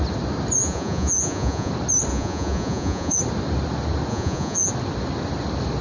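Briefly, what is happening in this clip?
Broad-tipped hermit giving short, very high-pitched squeaky call notes.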